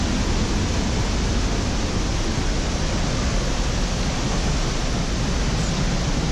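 Pailón del Diablo waterfall: a loud, steady rush of falling water, close by.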